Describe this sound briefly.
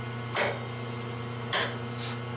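Metal knocks and clanks as a two-stroke 50cc cylinder head on an arbor is fitted into a metal lathe's four-jaw chuck and the jaws are tightened, over a steady hum.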